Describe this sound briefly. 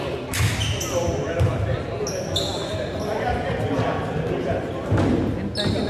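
Basketball bouncing on a hardwood gym floor, with short high sneaker squeaks and echoing chatter in a large gym.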